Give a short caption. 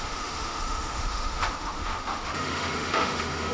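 Heavy diesel road-construction machinery working, mainly motor graders: a low engine rumble with a steady high-pitched whine and scattered clanks.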